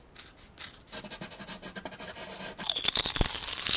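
Colored pencil being turned in a small handheld sharpener, a faint fine scraping as the blade shaves the wood. About three seconds in, a much louder crisp crackling takes over.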